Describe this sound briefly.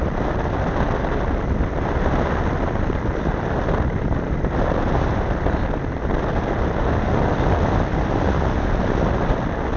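Steady rush of wind buffeting a camera riding on a large radio-controlled model airplane, mixed with the plane's engine running, heard on board in flight as it descends toward a touch-and-go.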